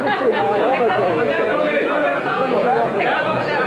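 Several people talking at once: overlapping chatter with no one voice standing out.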